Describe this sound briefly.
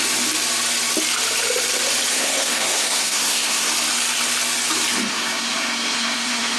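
A half-horsepower electric water pump running steadily with a hum, under water rushing through the hydrogen bubbler's outlet.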